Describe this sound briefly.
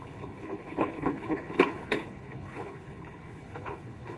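A mango-picking pole tipped with a cut plastic bottle being worked among mango branches.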